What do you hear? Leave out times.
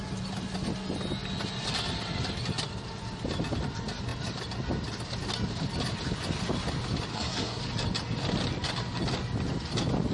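Auto-rickshaw engine running as it drives along the road, with steady road and wind noise and frequent small rattles of the open body, heard from the passenger seat.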